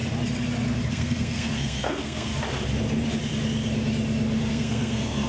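Radio-controlled monster trucks racing across a concrete floor, their motors whining up and then easing off over a steady low hum. There is a single sharp knock about two seconds in.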